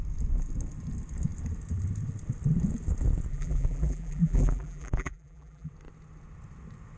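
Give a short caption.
Underwater noise heard through a GoPro's waterproof housing on a breath-hold dive.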